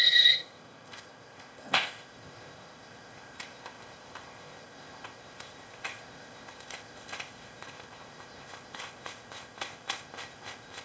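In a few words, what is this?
voltage detector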